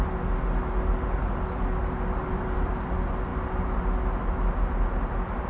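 Steady low rumbling background noise, with a faint steady hum that stops about four seconds in.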